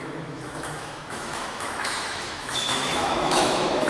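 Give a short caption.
Table tennis rally.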